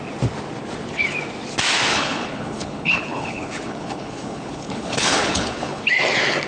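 Two sharp, whip-like cracks about three seconds apart, each trailing off briefly, with a few short, high squeaks in between.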